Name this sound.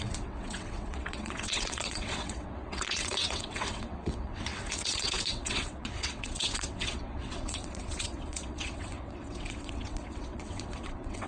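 slime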